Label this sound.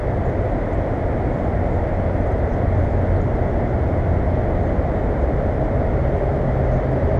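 ambient rumble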